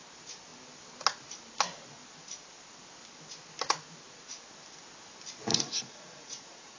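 Sharp clicks from a laptop's touchpad and keys under the hand, a few seconds apart, the loudest cluster near the end. A faint tick about once a second runs underneath.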